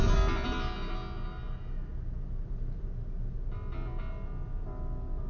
Mackintosh-Corry Hall, University Ave, Kingston, ON, Canada - Metal shelf in room E318, played by wind drafts
Recording of metal shelf in office, sounded by wind draft from open window. Edirol R-09.
29 June, 12:48